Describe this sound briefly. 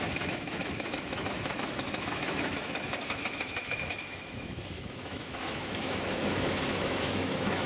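Liebherr 954 demolition excavator working on a concrete building with its long-reach arm. The machine runs steadily under a dense, rapid rattle of impacts and breaking concrete.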